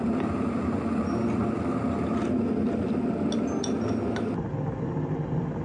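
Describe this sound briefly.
Kitchen utensils clinking against cookware and dishes: a few light clinks.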